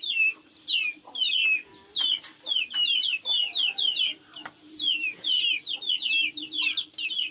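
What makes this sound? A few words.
bird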